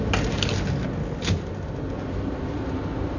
A heavy-duty studio door opening and closing from a loud, ambient hallway.